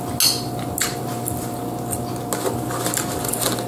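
Eating sounds at the table: a few sharp clicks of a fork against a plate in the first second, then soft scattered ticks as cooked blue crab shell is picked apart by hand. A faint steady hum runs underneath.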